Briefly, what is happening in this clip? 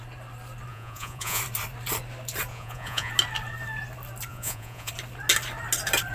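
Eating sounds: chopsticks clicking against ceramic bowls, with chewing and slurping of noodles. A rooster crows several times in the background over a steady low hum.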